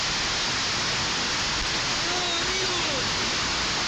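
Hailstorm: heavy hail and rain driven by strong wind, a loud, unbroken rush of noise.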